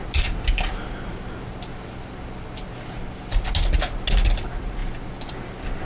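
Computer keyboard typing: faint keystrokes in short, uneven runs.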